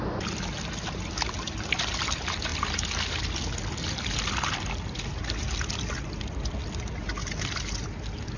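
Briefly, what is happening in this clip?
Creek water trickling and running, with a fine, splashy hiss.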